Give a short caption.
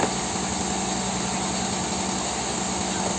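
Steady mechanical hum at an even level.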